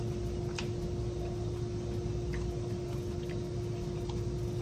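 A few faint, sharp crunches, irregularly spaced about a second apart, from chewing a wrap with raw bell pepper in it, over a steady low hum.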